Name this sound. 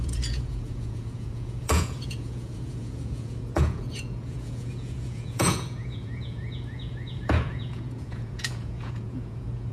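throwing knife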